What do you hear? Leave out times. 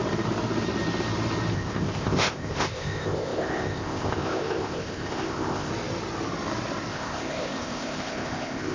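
Loud, steady running of a Mi-8-type twin-turbine helicopter taxiing on the ground: rotor blade chop over the engines' turbine hum, with a faint high whine.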